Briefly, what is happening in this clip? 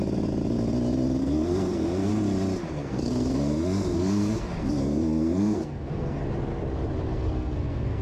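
Suzuki LT500R Quadzilla's 500cc single-cylinder two-stroke engine, breathing through an FMF Fatty pipe and Powercore silencer, revving hard through repeated accelerations, the pitch climbing and dropping again and again.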